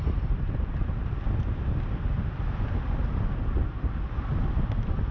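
Wind buffeting the microphone of a camera on a bicycle moving at racing speed: a loud, steady rush with heavy low flutter.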